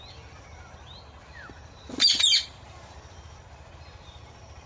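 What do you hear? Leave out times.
Rose-ringed parakeets (Indian ringneck parrots) calling.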